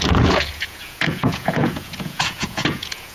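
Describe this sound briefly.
Screwdriver of a Wenger RangerGrip 90 multitool driving screws into a kayak seat fitting, with hands and the tool handling the seat against the plastic hull: irregular clicks and taps broken by short scraping and rubbing stretches.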